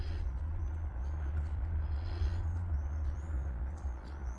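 A plastic scratcher scraping the coating off a lottery scratch card in two short strokes, over a steady low rumble. High bird chirps come several times in the second half.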